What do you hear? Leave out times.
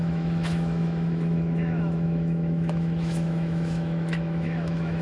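Bass boat's electric trolling motor humming steadily at a low pitch.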